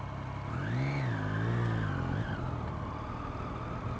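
Triumph Street Triple's three-cylinder engine running as the bike pulls away after being restarted. Its note rises and falls about a second in, holds briefly, then drops back to a low rumble under road noise.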